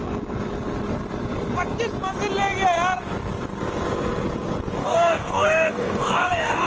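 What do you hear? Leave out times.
Paramotor engine running steadily in flight, with wind on the microphone.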